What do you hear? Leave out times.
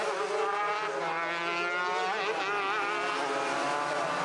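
Superkart 250cc two-stroke racing engines at full throttle on track.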